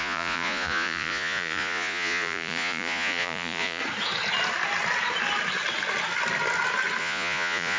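Steady hiss of running water.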